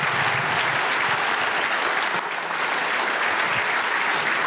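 A large audience applauding steadily: many hands clapping at once, with scattered cheers from the crowd.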